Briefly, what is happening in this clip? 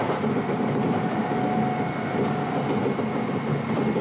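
Running noise heard inside a Kintetsu electric train car at speed: a steady rumble of wheels on rail with scattered clicks and a faint steady tone above it.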